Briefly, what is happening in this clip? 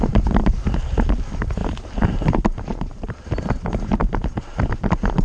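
Mountain bike rattling and clattering as it rolls over roots and rocks on a dirt trail, with many irregular knocks and a low wind rumble on the microphone.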